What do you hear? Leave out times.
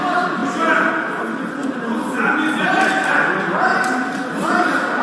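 Indistinct talking: voices speaking throughout, with no clear words.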